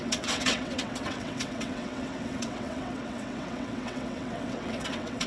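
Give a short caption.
Steady mechanical hum with scattered sharp clicks and crackles over it.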